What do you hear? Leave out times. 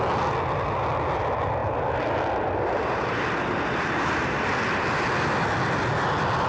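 Twin Eurojet EJ200 turbofans of a Eurofighter Typhoon running up to full power for takeoff.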